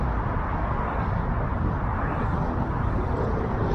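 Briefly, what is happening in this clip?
Steady road and wind noise from a moving car: an even rumble, strongest in the low end, with no distinct events.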